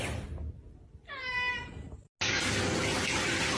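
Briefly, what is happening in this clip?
Handheld shower head spraying water over a wet cat in a bathtub.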